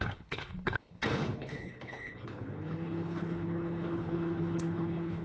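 Microwave oven being started: a few sharp clicks and knocks, two short keypad beeps, then the steady hum of the microwave running, which strengthens about two and a half seconds in.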